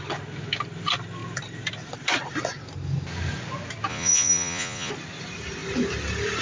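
Plastic clicks and knocks as a Xerox 5855/5755 photocopier's corona assembly is slid into its slot, with one sharper knock about two seconds in and a brief high squeak about four seconds in. The assembly goes in easily, a sign that its fitting problem is cured.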